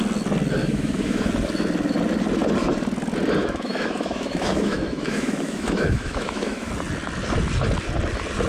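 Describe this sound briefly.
Mountain bike ridden fast down a rough dirt forest trail: tyres on dirt and roots and the bike clattering, with many small knocks and a low rumble.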